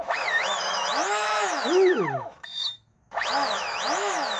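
3200 kV brushless motor in a Vector SR48 RC boat, run up out of the water. A high whine climbs as the throttle opens, holds, and winds down, cuts out for a moment a little under three seconds in, then spins up again.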